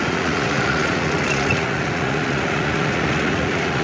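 A bus driving in traffic: a steady drone of engine and road noise, heard from inside the bus.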